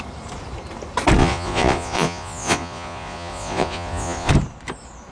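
Car doors being handled and shut: a series of separate sharp knocks and clunks, the loudest about a second in and a door slam near the end.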